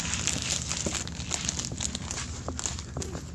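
Crinkling and rustling handling noise with scattered irregular clicks, close to the microphone of a handheld phone that is being moved about.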